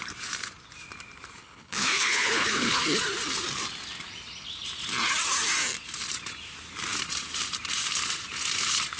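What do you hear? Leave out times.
Tent fabric rustling and crinkling as the door panel is handled and pulled back.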